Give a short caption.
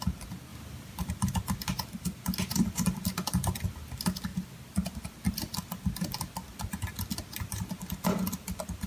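Continuous fast typing on an Apple wireless keyboard's low-profile keys: a dense patter of key clicks.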